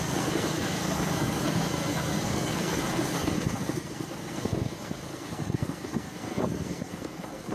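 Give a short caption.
Motorcycle engine running while riding over a rough dirt road, with road and wind noise.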